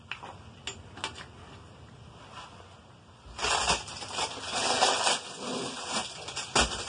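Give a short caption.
Hands working small tools and plastic bicycle parts: scattered light clicks.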